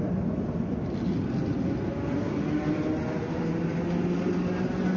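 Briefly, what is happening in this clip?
ЭР-series electric suburban train humming steadily as it stands at the platform.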